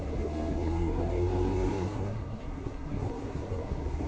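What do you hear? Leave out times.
Lexmoto LXR 125's 125cc single-cylinder engine pulling away and accelerating, its pitch climbing through the gears.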